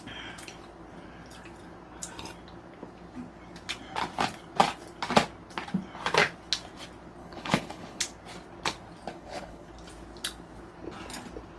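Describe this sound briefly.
Eating sounds at a table: close mouth sounds of chewing and drinking.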